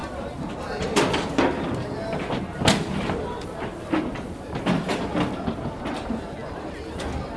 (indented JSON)
{
  "title": "beijing, forbidden city",
  "date": "2010-04-07 16:34:00",
  "description": "forbidden_city, leaving, people",
  "latitude": "39.91",
  "longitude": "116.39",
  "altitude": "53",
  "timezone": "Asia/Shanghai"
}